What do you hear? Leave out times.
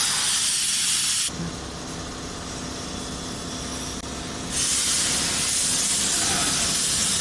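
Plasma torch of a CNC steel-pipe cutting machine hissing as it cuts a steel tube.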